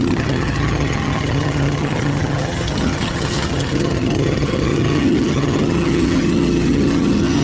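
GasGas dirt bike engine running, its pitch rising and falling repeatedly from about halfway through as the throttle is worked.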